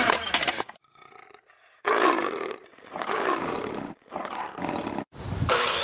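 Loud roars in several short bursts, with a brief lull about a second in. Near the end a steady rush with a rising whine takes over.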